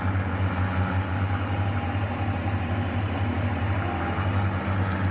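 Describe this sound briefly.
A tracked farm tractor's diesel engine runs steadily under load as it ploughs a flooded rice paddy.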